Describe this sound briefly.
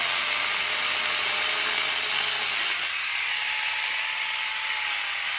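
Angle grinder cutting through mango branches: a steady motor whine over a hissing cut, its pitch sagging and rising again several times as the blade loads up in the wood and frees.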